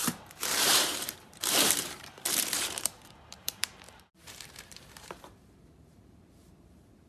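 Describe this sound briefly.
Shredded paper packing filler and a plastic liner rustling and crinkling in irregular bursts as hands dig through a cardboard box.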